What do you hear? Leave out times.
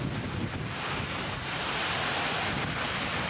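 Strong wind buffeting the microphone in pouring rain.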